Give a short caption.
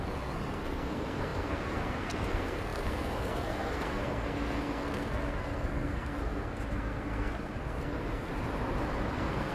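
City street ambience: a steady wash of traffic noise, with a faint steady hum through the first two-thirds.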